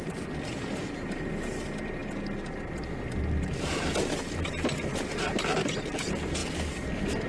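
Car interior on a snowy road: steady road and engine noise, then from about three and a half seconds in, a couple of seconds of knocks and thumps with a low rumble as the car, swung sideways, jolts over the snowy roadside.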